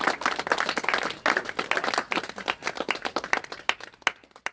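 A small group of people clapping, a dense patter of individual claps that thins out and stops abruptly near the end.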